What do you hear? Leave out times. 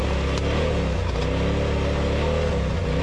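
Polaris RZR Pro XP's turbocharged twin-cylinder engine heard from inside the cab as the side-by-side drives over sand dunes, the revs rising and falling repeatedly as the throttle comes on and off.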